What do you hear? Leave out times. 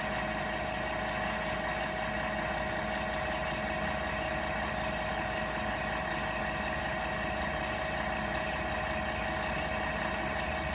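Diesel engine of a KiHa 47 railcar idling steadily at standstill.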